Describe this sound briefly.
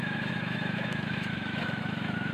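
Small motorcycle engine running steadily while being ridden along a rough dirt trail, heard from the bike itself, with a faint held whine above the engine note.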